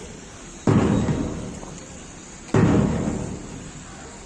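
Loud, deep thuds struck at an even pace, one about every two seconds, three in all, each ringing out slowly before the next.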